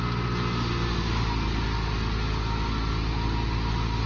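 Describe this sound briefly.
Wheat thresher running steadily under load while sheaves of wheat are fed into it: a continuous engine drone with machine noise.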